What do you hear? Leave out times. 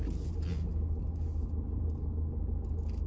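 Low, steady rumble of a car heard from inside the cabin while it is being parked.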